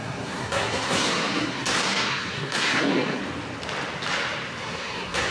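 Inline roller hockey play: about six sharp knocks of sticks and puck, one every second or so, each echoing in a large hall.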